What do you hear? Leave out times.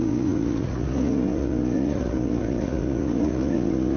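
Sherco 300 SEF dirt bike's single-cylinder four-stroke engine, heard from on the bike, revving up and backing off again and again as it is ridden along a trail.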